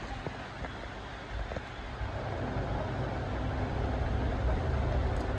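Busy street-market background: a steady low rumble of road traffic with general noise, growing a little louder about two seconds in.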